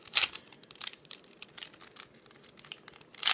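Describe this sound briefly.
YJ Sulong 3x3 speedcube being turned fast by hand: bursts of rapid plastic clicking and clacking from its layers turning, broken by short pauses between sequences of moves.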